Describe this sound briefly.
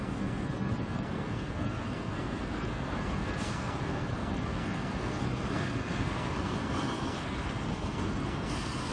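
Diesel multiple unit heard from inside the passenger carriage while moving: a steady rumble of wheels on rails and running gear.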